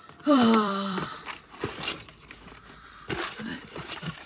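A woman's drawn-out "oh", falling in pitch, about a second in, followed by soft rustling and light knocks of paper and small items being handled.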